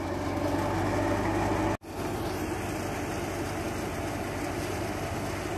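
Tractor-driven wheat thresher running steadily, a loud, even mechanical drone with a low engine hum under it. The sound cuts out for an instant about two seconds in, then the same steady running carries on.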